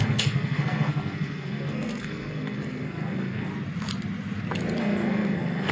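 An engine running steadily, with several sharp clicks over it.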